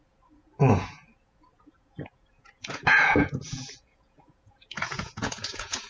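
A man's throat sounds after a swig of a drink, a cough and a breathy sigh, with a run of small clicks from handling things about four and a half seconds in.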